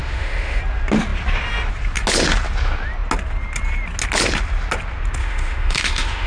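Scattered black-powder gunfire in a Civil War battle reenactment: sharp shots about once a second. Two heavier reports, about two and four seconds in, have longer rumbling tails.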